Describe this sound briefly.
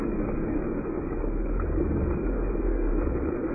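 Steady rush and splash of a dancing fountain's water jets falling back onto a shallow paved basin.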